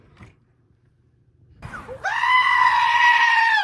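A goat letting out one long, loud bleat about two seconds in, held for about a second and a half and cutting off suddenly.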